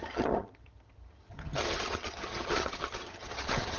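Clear plastic bag crinkling and rustling as a rifle wrapped in it is handled and lifted from its box, starting with a low thump about one and a half seconds in.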